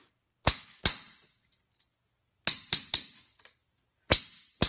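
Claw hammer striking a short concrete nail, driving it through a metal carpet gripper transition strip into a concrete subfloor. Seven sharp, ringing blows come in three groups: two, then three quick ones, then two.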